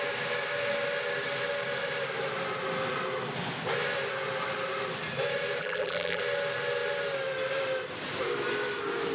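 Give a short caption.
Pere Marquette No. 1225, a 2-8-4 Berkshire steam locomotive, approaching under steam, its exhaust beats growing steadily louder.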